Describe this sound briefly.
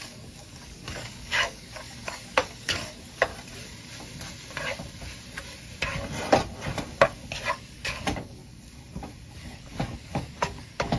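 A spatula stirs and turns fried rice in a hot nonstick skillet, making irregular scraping and tapping against the pan over a steady sizzle.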